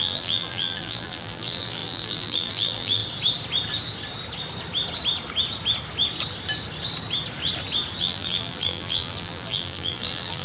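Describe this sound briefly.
Forest ambience.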